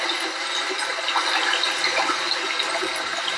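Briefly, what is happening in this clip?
Small cascade of a stream pouring over rocks: a steady rushing splash with many small droplet ticks.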